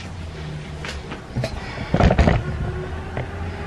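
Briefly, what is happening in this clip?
Towel rubbing and bumping as a wet cat is dried by hand.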